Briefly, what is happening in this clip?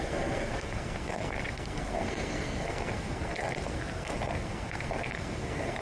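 Footsteps on a gravel dirt track: soft, irregular crunches and small clicks of stones underfoot.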